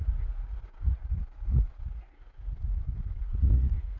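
Wind buffeting the microphone: low rumbling gusts that rise and fall unevenly, strongest near the end.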